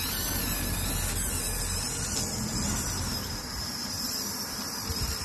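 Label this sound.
RC tractor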